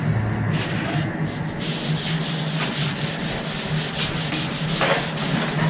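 Cloth rag rubbing over a wooden tabletop, wiping on a liquid finish in quick back-and-forth strokes of about three swipes a second, starting about half a second in. A steady low hum runs underneath.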